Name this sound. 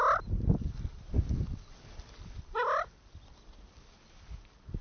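ptarmigan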